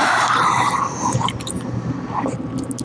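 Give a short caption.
Close-miked gum chewing: wet mouth smacks and sharp clicks.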